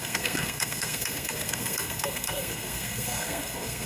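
Sharp metal clicks from a store's bulk coffee grinder as its levers are handled, about four a second for roughly two and a half seconds, then stopping, over a steady low hum.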